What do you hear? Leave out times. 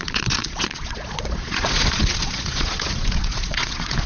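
A crinkly food pouch being handled and tipped up, its pasta pouring out into a metal cook pot as a patter of small clicks and rattles.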